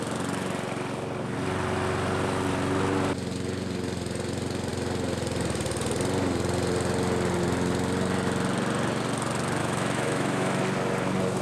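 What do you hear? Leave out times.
Petrol walk-behind lawn mower engine running as it cuts long, overgrown grass.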